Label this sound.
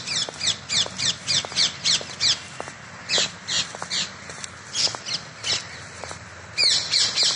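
bird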